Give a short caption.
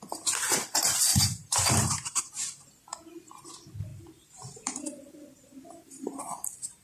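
Paper and ruler handling: a notebook being shifted on the desk and a steel ruler moved and set against the page, in short rustling, scraping bursts with small clicks.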